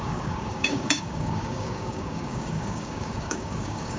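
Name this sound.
stirring spoon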